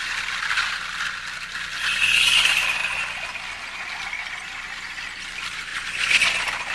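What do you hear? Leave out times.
Zildjian cymbals and gong struck and left to ring in long shimmering washes.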